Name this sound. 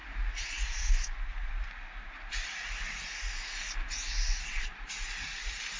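spray can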